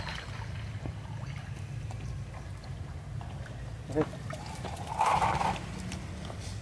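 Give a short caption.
A few short calls from long-tailed macaques.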